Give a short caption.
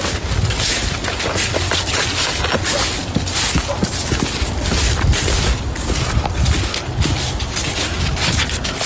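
Footsteps crunching and rustling through dry leaf litter on a forest path, an irregular run of steps.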